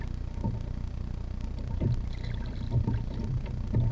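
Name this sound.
kayak hull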